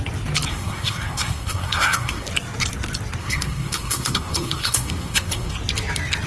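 Eating sounds: light scattered clicks and taps of a fork on fried banana and a metal tray, with a quick run of sharper clicks about three and a half to four and a half seconds in.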